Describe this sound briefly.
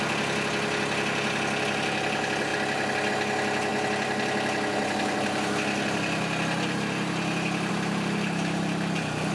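John Deere 2210 compact tractor's diesel engine starting from cold.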